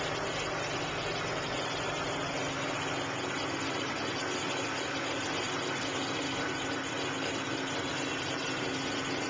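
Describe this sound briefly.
BMW Z3 Roadster's 2.5-litre straight-six engine idling steadily, with an extra background noise that the owner cannot identify and hears loudest near the alternator.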